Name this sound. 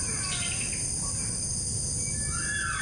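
bird calls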